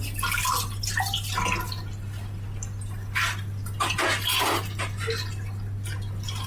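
Water dripping and splashing in irregular short bursts, a few of them louder about three to four seconds in, over a steady low electrical hum.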